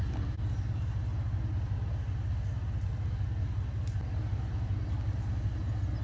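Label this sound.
rumble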